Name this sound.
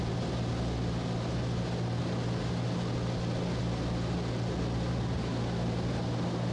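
boat engine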